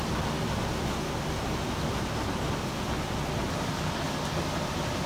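Steady, loud low rumble of a fishing boat under way, engine noise mixed with wind and sea. It cuts out for an instant just after the start.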